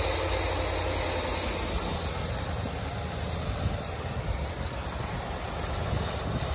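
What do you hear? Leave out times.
2017 Ford F-150 pickup engine idling steadily, heard from over the open engine bay.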